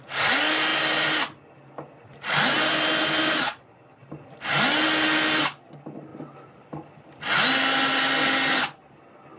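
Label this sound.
power tools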